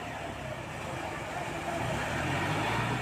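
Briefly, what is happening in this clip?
John Deere 5405 tractors' diesel engines running as the tractors drive slowly on the road.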